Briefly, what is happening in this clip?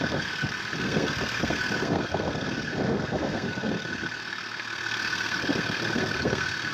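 Ford Ranger PX 3.2 L five-cylinder turbodiesel engine idling steadily, with a steady high-pitched whine.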